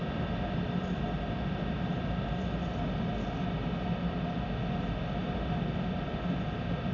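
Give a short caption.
Monarch 10EE lathe running steadily, a noisy hum with several steady tones from its drive and spindle, which the owner suspects comes from a bad bearing somewhere inside.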